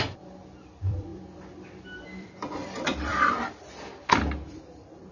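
A thin raw dough sheet being handled and flipped by hand on a hot flat pan: a rubbing scrape of the sheet over the pan, and a few light knocks against it, the loudest about four seconds in.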